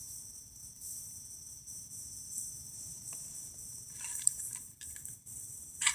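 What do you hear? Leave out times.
Crickets trilling steadily in a night-time insect chorus, a continuous high-pitched drone.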